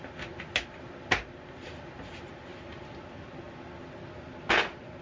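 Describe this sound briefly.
Kitchen handling sounds at the stove.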